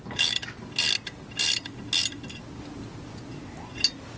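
Hand ratchet wrench turning a fastener at the front brake rotor's hub, worked in short strokes. Its pawl rasps in four quick bursts about half a second apart, then stops, with one more click near the end.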